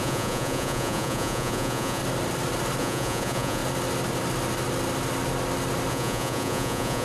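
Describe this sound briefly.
Router running steadily with an upcut spiral bit in a pin-router setup, flush-trimming a plywood piece against a template.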